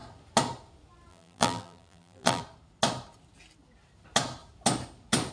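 Hammer blows, about eleven sharp strikes at an uneven pace, each ringing briefly.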